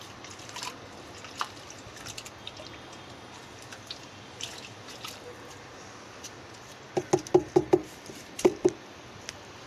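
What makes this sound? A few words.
compost stirring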